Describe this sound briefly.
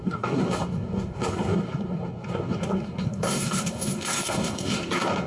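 Rustling and small clinks of belongings being handled and put into a leather handbag, in a string of short irregular bursts.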